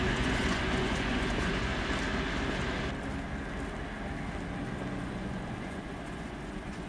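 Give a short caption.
Departing passenger train, hauled by a TEP70 diesel locomotive, rolling past and pulling away.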